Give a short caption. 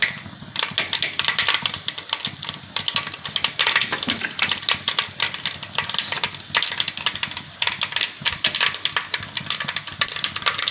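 Mustard seeds popping and crackling in hot oil in an earthenware pot.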